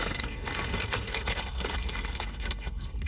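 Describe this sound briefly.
Lay's Classic potato chips being crunched and chewed, a run of irregular crisp crunches.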